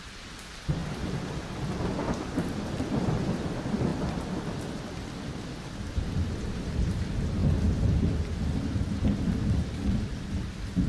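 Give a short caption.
Heavy thunderstorm: steady rain with rolling thunder.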